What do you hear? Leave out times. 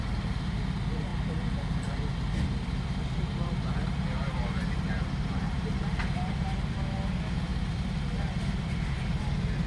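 Heavy-haulage lorry's diesel engine idling steadily close by, a constant low rumble.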